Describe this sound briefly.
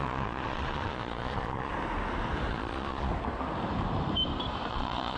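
Road traffic: cars driving past.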